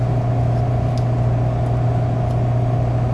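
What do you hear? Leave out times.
Steady background hum, a low drone with a higher steady tone above it, and a few faint light ticks.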